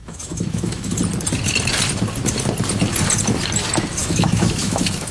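Footsteps with the rustle and knock of shopping bags and boxes being carried into a room, a run of irregular clicks and knocks.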